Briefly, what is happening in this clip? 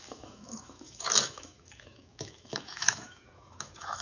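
Close-up chewing of a mouthful of spaghetti with meat sauce.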